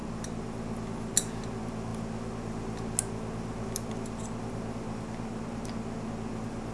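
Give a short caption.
Scattered light metal clicks and ticks as the throttle cable ends are worked off the Honda Shadow VT750 carburetor's throttle pulley.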